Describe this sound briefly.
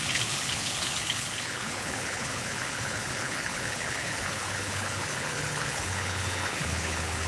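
Enoki mushrooms and sauce sizzling and crackling in a hot oiled frying pan on a gas stove.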